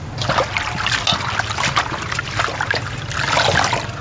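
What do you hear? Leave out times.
Water splashing and trickling as handfuls of chopped lettuce are lifted from a metal bowl of water and dropped back in, the water streaming off the leaves in uneven splashes.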